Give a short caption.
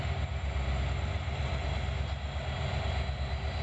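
Diesel locomotive running hard.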